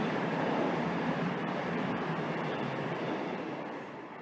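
CrossCountry Class 221 Super Voyager diesel-electric train passing close by at speed: a loud rushing rumble that fades as the train pulls away near the end.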